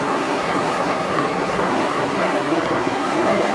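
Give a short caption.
Volvo EC380HR high-reach demolition excavator working, its diesel engine running steadily under load, with a few sharp knocks.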